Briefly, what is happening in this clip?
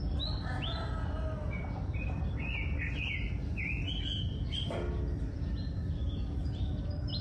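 Morning bird chorus: small songbirds chirping in quick runs of short notes, while a rooster crows several times. A steady low hum lies underneath.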